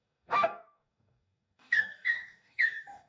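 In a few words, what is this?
dog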